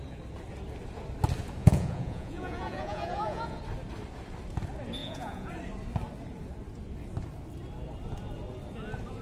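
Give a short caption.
A volleyball being struck, with a few sharp smacks of hands on the ball during a rally.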